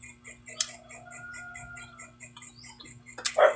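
Close-miked eating sounds from a person eating by hand: quiet chewing and mouth noises, a sharp click about half a second in and a louder one near the end. A steady fast ticking, about five a second, runs underneath.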